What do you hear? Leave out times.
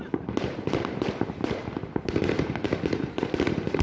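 Many fireworks and firecrackers going off at once: a dense, unbroken crackle of rapid bangs.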